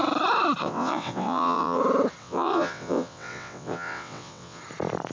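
Miniature pinscher growling in drawn-out bouts, several in the first three seconds, as she digs after a mouse she believes is under the fence. A sharp thump right at the start is the loudest sound, with a short knock near the end.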